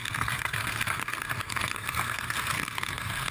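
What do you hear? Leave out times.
Wingsuit freefall wind rushing steadily over the body-worn GoPro's microphone.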